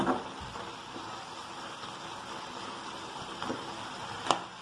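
Okra curry simmering with a steady sizzle in a steel kadai. A steel ladle scrapes the pan at the start and clinks once against it about four and a half seconds in.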